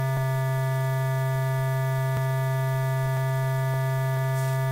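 Steady low electrical hum, like mains hum on the recording, with a couple of faint ticks.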